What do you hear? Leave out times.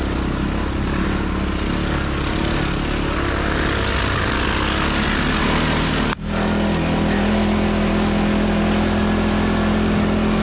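ATV engine running under way as the quad is ridden, its pitch rising and falling with the throttle.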